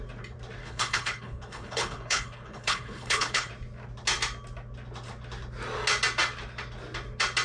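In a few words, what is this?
pull-up bar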